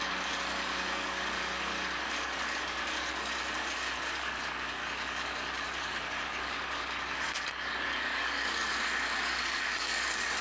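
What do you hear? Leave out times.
A 1990 International crane truck's engine running steadily while the crane's hook block is worked.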